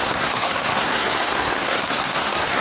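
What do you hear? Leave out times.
Steady rain falling on a water surface, a dense, even hiss of countless drops.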